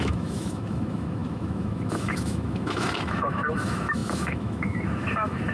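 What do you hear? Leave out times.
Steady low hum of a car's cabin with the engine running, broken by scattered clicks and crinkly rustling of a snack bag as pretzels are eaten.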